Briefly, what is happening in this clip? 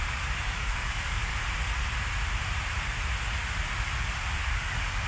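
Loud, steady hiss with a deep rumble underneath. It does not change, and has no pitch or rhythm.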